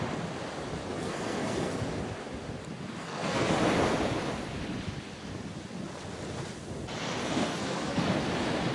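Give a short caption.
Small waves breaking and washing up on a sandy beach.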